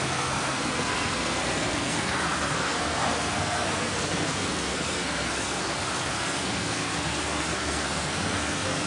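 Steady rushing and splashing of water from spray fountains pouring into a shallow splash pool, loud and unbroken.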